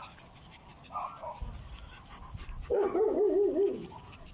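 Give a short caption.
Small puppies yapping.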